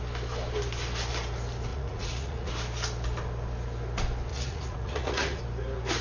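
Cardboard trading-card box being torn open and its foil-wrapped card packs pulled out and handled: soft rustling and crinkling with a few sharp crackles, over a steady low hum.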